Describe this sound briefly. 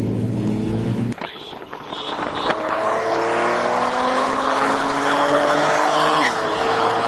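Car engines under hard acceleration in a roll race between a 2019 Honda Civic Si and a V6 Mustang. After a steady cruising drone.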